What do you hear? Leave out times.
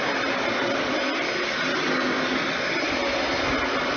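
Dyson DC14 Animal upright vacuum running on carpet, its 12-amp motor giving a steady whine with the brush roll engaged as it is pushed and pulled.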